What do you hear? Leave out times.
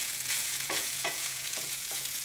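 Wooden spatula stirring and turning cooked rice in a stainless steel pan: a steady soft scraping hiss.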